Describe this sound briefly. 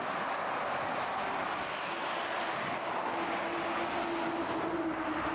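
Motorway traffic: heavy lorries and cars passing at speed, a continuous rush of tyre and engine noise.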